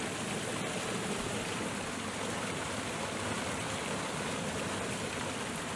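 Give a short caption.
Waterfall: a steady, even rush of falling water that does not change.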